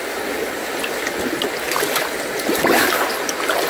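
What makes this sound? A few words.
water splashing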